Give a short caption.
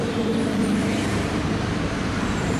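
EMU electric local train approaching slowly on the bridge tracks: a steady rumble of traction motors and wheels mixed with traffic-like noise.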